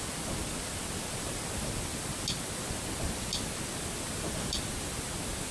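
Five faint, sharp clicks about a second apart from the front-panel control of a Rigol dual-output signal generator, each click stepping the output phase by one increment, over near silence.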